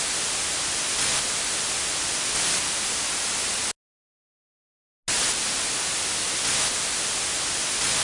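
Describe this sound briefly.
Loud steady static hiss filling the audio track.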